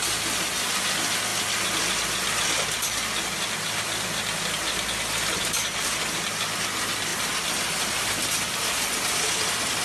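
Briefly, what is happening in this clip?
Wire straightening and cutting machine running steadily: a low motor hum under a loud, even mechanical whir, with a few sharp clicks now and then.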